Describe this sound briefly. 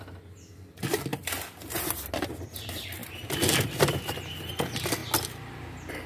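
Cardboard toy boxes and plastic-windowed packaging being handled and shifted on a wooden shelf: irregular knocks, taps and rustles, over a steady low hum.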